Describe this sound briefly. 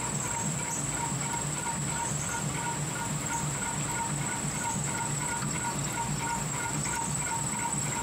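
Paillard 'Mercure' hot-air (Stirling-cycle) fan running: a faint, even, rhythmic beat of the small engine and spinning blade, with a steady thin high tone alongside.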